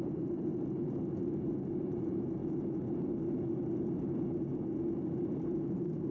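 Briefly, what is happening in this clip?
Steady, low-pitched cabin noise inside a Boeing 737-800 airliner in flight: its engines and the airflow over the fuselage, unchanging throughout.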